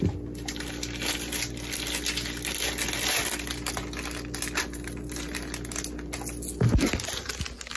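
Clear plastic bag crinkling and rustling as it is handled, in irregular crackles over a low steady hum. A loud knock comes about seven seconds in, as the phone filming it is picked up.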